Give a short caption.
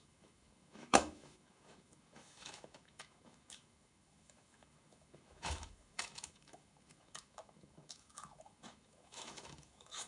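A person eating: chewing and small crunches, mixed with light handling of a food pouch and a foil wrapper.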